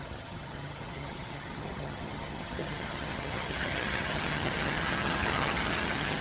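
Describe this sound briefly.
An MLW diesel locomotive approaching with a freight train, its engine and wheel noise growing steadily louder.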